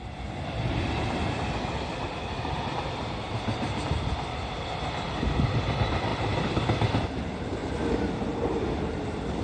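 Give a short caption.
A JR 313 series electric multiple unit and a JR Freight container train hauled by an EF210 electric locomotive run through a station on adjacent tracks, with the continuous rumble and clatter of wheels on rail.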